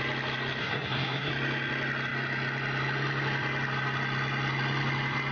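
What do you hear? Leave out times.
Simulated tank engine sound from a 1/6-scale Armortek Panther model's onboard sound unit.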